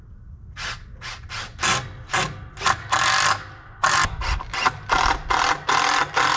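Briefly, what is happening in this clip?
Cordless drill driving screws into the wooden roof truss: several short bursts of the motor.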